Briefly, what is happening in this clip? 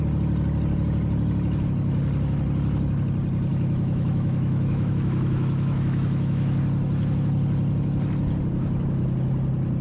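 Off-road 4x4's engine running at steady revs while driving, heard from on board.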